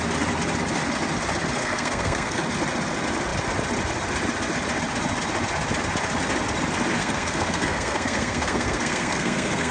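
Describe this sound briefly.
Browns Crop Master tracked rice combine harvester running steadily while harvesting paddy.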